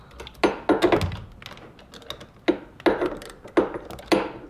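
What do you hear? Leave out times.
Metal hand tools, a wrench and pliers, working on the brake cable clamps: irregular clicks and clanks of metal on metal in bursts.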